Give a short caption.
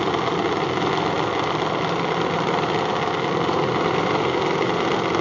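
Two junior dragsters' small single-cylinder engines running steadily at the starting line.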